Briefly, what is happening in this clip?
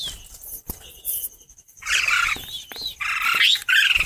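Red-whiskered bulbul chicks calling in a dense, continuous stream of high chirps, with many short rising notes, typical of begging.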